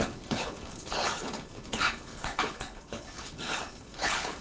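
A fork stirring thick pancake batter in an enamel pot: irregular scraping strokes, with a couple of sharp clinks of metal on the pot about halfway through.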